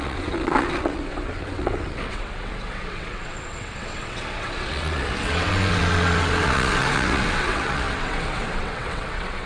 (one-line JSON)
{"title": "Lishan St., Neihu Dist. - Walking on the road", "date": "2014-03-15 15:59:00", "description": "Walking on the road, Traffic Sound, Construction noise\nBinaural recordings", "latitude": "25.08", "longitude": "121.58", "timezone": "Asia/Taipei"}